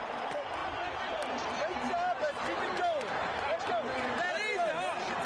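Several men shouting and hollering excitedly at once in a football touchdown celebration, with no clear words, over the steady noise of a stadium crowd.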